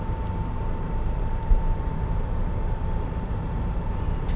Bedford Railway Station, Platform 4.